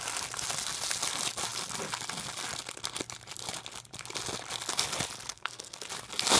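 Clear plastic bag printed with stars crinkling and rustling as hands open it and handle it, with a louder burst of crinkling near the end.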